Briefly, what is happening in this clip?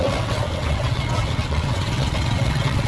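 A steady low engine rumble, like a vehicle idling, under a general street noise.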